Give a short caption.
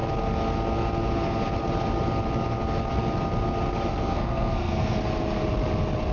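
Ski-Doo snowmobile's two-stroke E-TEC engine running at a steady cruising pace on a groomed trail, its pitch rising a little early in the ride, holding.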